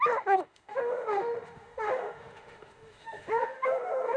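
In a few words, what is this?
dog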